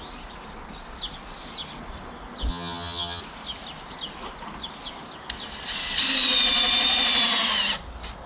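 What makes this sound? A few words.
drill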